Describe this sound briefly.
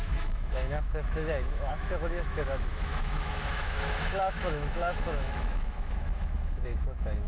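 Steady low rumble of a car's engine and road noise heard inside the cabin while driving.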